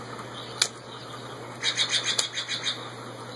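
Wooden skewers being snipped off with a hand cutter: three sharp snaps about a second apart. Quick, evenly repeated high chirping in the background partway through.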